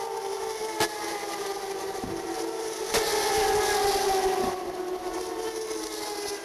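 Turismo Carretera race car engines running at high revs out of sight, a steady multi-tone drone with pitches sliding slowly down. It grows louder for a moment after a sharp pop about three seconds in, and there is another pop about a second in.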